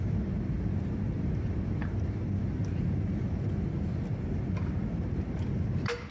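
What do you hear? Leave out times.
Workshop press forcing the hub and wheel bearing out of a brake disc, with a steady low mechanical drone while the load builds.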